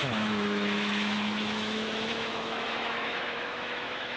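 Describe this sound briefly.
Bentley Batur's 6.0-litre twin-turbo W12 engine pulling hard, its steady note slowly rising.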